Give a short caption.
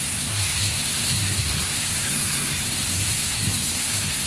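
Outdoor ambience: a steady high hiss.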